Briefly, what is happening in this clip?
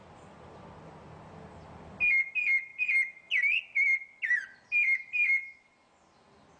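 Rufous-bellied thrush (sabiá-laranjeira) singing.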